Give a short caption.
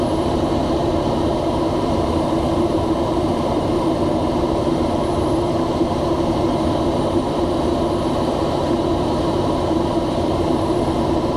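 Steady cockpit drone of a NASA ER-2 high-altitude aircraft in cruise, its single General Electric F118 turbofan running, heard from inside the canopy. A few steady hum tones sit over a constant rumble.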